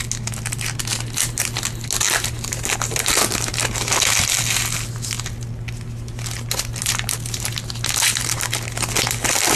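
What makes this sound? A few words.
foil wrapper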